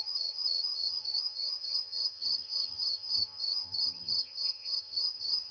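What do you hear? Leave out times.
Insects chirping in the grass.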